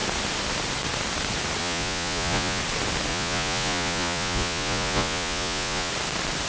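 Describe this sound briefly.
Steady hiss with scattered faint clicks: the empty noise floor of a silent newsreel with no soundtrack.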